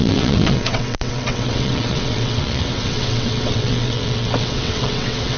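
A pause in talk-radio audio: a steady low hum with faint background noise, broken by a few faint clicks.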